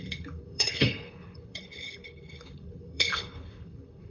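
A spoon clinking and scraping against a dish while eating. There are a few short, ringing clinks, the sharpest about a second in and another about three seconds in.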